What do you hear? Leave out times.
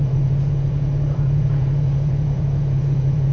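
Bus running on the road, heard from on board: a steady low engine hum with road rumble underneath.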